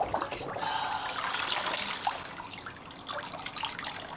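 Water sloshing and splashing in a plastic hydro-dipping tub as a painted scooter deck is moved through it and lifted out, water running off the deck back into the tub. The splashing is busiest in the first couple of seconds.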